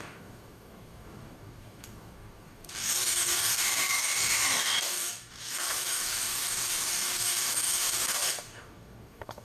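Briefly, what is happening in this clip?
Cordless brushless electric rivet tool setting 6.4 mm blind rivets, three cycles. Each time the motor whirs with its pitch dropping as it pulls under load, stops briefly.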